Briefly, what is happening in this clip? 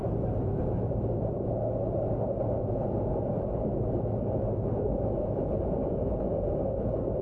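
Kintetsu 5800 series electric commuter train running, heard from inside the car: a steady loud rumble of wheels on rail and running gear.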